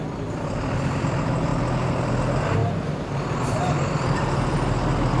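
Engine of a stopped road vehicle idling steadily, a low hum under general traffic noise.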